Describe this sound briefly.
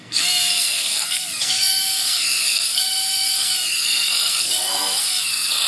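Cordless drill boring into a new steel bracket, its motor whine dipping and picking back up as the bit loads.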